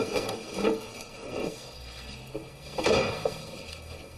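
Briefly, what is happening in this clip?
Hand-feeding of a sewer inspection camera's push cable through a cleanout.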